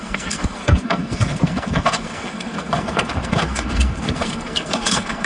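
Scattered small clicks and taps of a hand screwdriver and hands handling screws and cabinet parts, with one sharper knock about half a second in.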